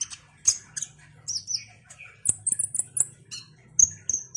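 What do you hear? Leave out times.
Male kolibri ninja (Van Hasselt's sunbird) singing a rapid, continuous chatter of high, thin chirps and short whistles.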